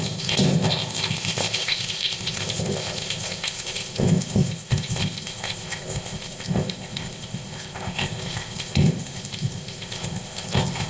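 Food sizzling in a frying pan on a gas stove, a steady hiss broken by a few sharp clicks of metal tongs against the pan as the pieces are turned.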